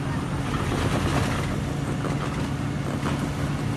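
Heavy diesel engine of the tree crew's equipment running steadily, a low, even drone.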